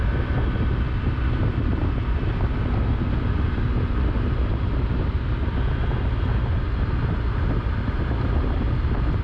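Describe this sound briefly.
Motorcycle engine running steadily at cruising speed under heavy wind rush, with tyre hiss on a wet road.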